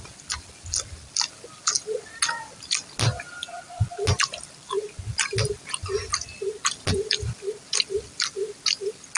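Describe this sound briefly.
Close-up mouth sounds of a person eating rice and curry by hand: soft chewing with many short, wet clicks and lip smacks.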